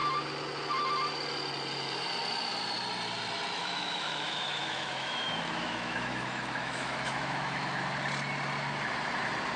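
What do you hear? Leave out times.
Large truck engine running steadily, its low note rising and falling in level.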